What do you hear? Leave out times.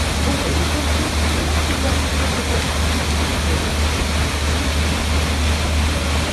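Stern paddlewheel of a paddle-wheel cruise boat churning the lake water, a steady rush of splashing, foaming water over a steady low drone.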